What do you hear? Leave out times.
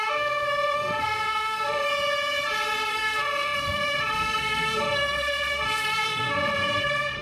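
Road traffic and a heavy vehicle's engine rumble.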